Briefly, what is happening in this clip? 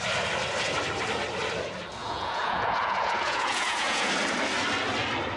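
Fighter jet's engine noise as it flies a low pass over the field.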